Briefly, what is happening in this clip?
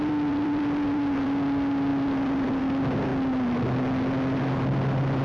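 Motor of a radio-controlled model Me 163 Komet, heard from its onboard camera, running with a steady whine over loud rushing-air noise.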